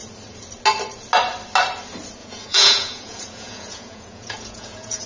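Scattered sharp metallic clinks and taps, about five of them, the loudest about two and a half seconds in: a metal rolling pin and bangles knocking against an aluminium rolling board while balls of dough are rolled out.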